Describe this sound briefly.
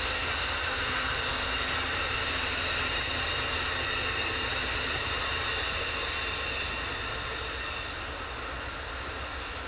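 Amtrak GE Genesis P42DC diesel locomotives sounding a multi-note horn chord: the tail of one blast.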